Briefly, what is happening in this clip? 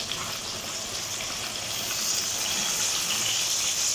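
Battered, sesame-coated chicken leg pieces sizzling in hot oil in a frying pan over a high gas flame.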